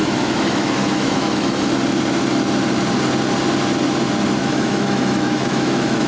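Claas self-propelled forage harvester chopping maize at close range: its engine and chopping gear running in a steady, unbroken drone with a constant hum, together with the engine of a tractor running alongside.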